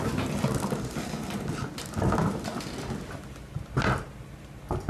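Homemade BB-8 robot, an RC-car drive inside a large ball, rolling on carpet with soft rustling. There is a sharp knock about three and a half seconds in and two light clicks near the end.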